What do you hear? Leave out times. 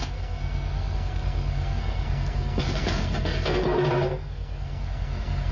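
Kubota U10 mini excavator's diesel engine running steadily at idle, with about nine short clanks and scrapes of metal as the bucket and machine shift on the loading ramps.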